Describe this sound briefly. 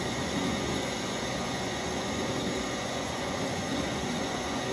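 Shopmaster Mill Turn running as a CNC lathe.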